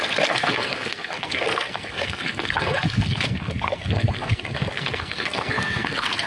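Water splashing and sloshing as a hand scrubs mud off a plastic toy rifle in a shallow paddling pool, with many small, irregular splashes.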